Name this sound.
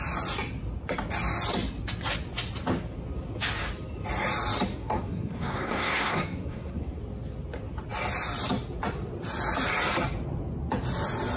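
card scraper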